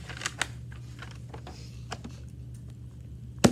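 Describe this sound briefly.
Scattered small clicks and taps from a class working problems at their desks, over a steady low room hum. A sharp knock.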